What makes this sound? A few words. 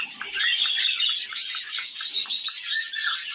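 cockatiel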